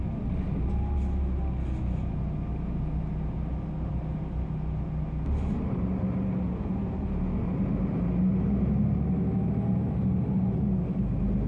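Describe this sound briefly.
Inside a moving Solaris Urbino 18 III articulated bus: its DAF PR228 diesel engine and Voith automatic gearbox running with road rumble.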